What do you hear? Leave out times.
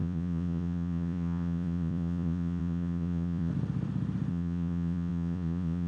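Cruiser motorcycle engine running steadily at cruising speed, with a low, even sound that does not change in pace.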